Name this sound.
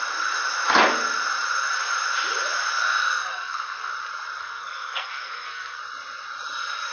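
train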